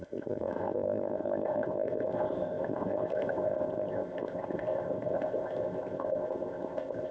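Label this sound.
scuba bubbles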